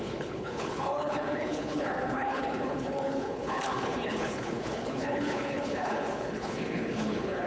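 A woman's voice reading aloud.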